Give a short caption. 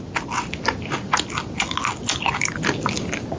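A croffle being bitten and chewed close to the microphone: crisp crunches and crackles of the pastry crust.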